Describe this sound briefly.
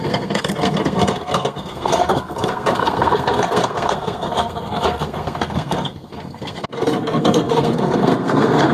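Wheelbarrow rolling over gravel, rattling steadily.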